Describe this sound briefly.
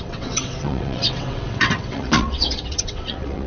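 A person chewing food up close.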